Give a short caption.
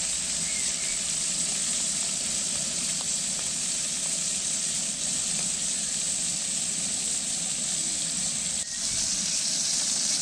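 Beef rolls sizzling as they fry in bubbling fat in a pan, a steady hiss.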